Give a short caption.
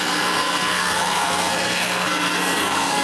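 Table saw with a thin-kerf blade running and cutting a shallow rabbet, a little over an eighth of an inch deep, along an oak board.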